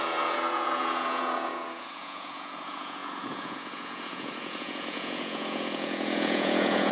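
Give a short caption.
Small engines of radio-controlled scale model airplanes running on the runway, the pitch rising and falling with the throttle.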